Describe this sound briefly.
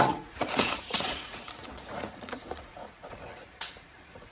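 Cardboard packaging being handled: a boxed tool set slid and pulled out of its shipping carton.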